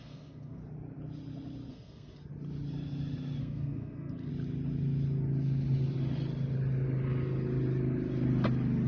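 A boat's motor running with a steady low hum that grows louder over the first half and then holds; one sharp click near the end.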